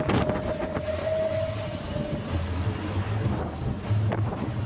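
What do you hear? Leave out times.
Steady engine and road noise inside a light vehicle's cab while driving at highway speed. A low drone runs throughout.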